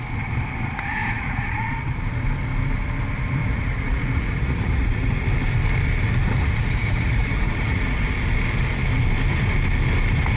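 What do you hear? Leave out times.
Audi RS4's engine and tyre and road noise heard from inside the cabin while lapping a race track.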